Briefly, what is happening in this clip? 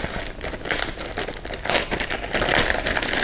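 Small clear plastic bags of kit parts crinkling and crackling as they are picked up and handled, in quick sharp crackles.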